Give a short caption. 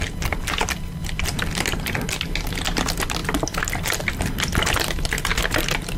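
Thin plastic water bottles handled and shaken in both hands close to the microphone, the plastic crinkling in faint, dense, irregular crackles.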